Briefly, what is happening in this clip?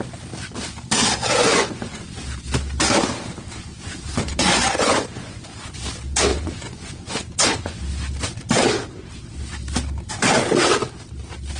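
A hoe chopping and scraping through damp sand-and-cement mix in a steel wheelbarrow.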